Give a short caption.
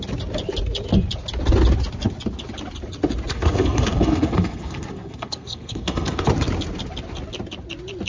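Domestic pigeons cooing, with many quick light clicks and taps throughout.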